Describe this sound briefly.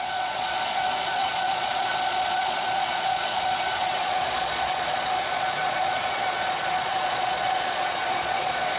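HPE ProLiant DL380p Gen8 server's cooling fans running steadily at high speed, a rush of air with a steady whine, during a long power-on self-test after a RAM change, which the owner puts down to the memory repopulating.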